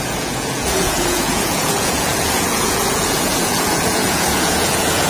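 River water rushing over rocks in shallow rapids, a steady hiss that gets a little louder about a second in.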